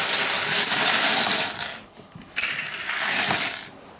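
Loose plastic Lego bricks clattering and rattling as a hand pushes them about on a wooden table, in two spells, the second starting a little past halfway.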